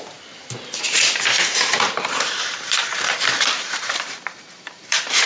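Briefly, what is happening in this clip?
Kraft paper being handled by hand, folded and smoothed flat: irregular rustling and crackling, broken by sharp taps and clicks.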